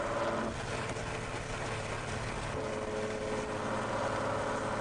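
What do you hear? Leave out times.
Ferrari GTC4Lusso's V12 with a Capristo aftermarket exhaust, running at a steady cruise on the road, its note stepping up and down in pitch several times. Tyre and wind noise runs underneath.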